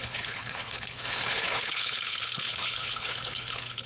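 Dry Lucky Charms cereal poured from its bag into an empty plastic bowl: a continuous rush of many small pieces hitting the bowl, heaviest in the middle of the pour.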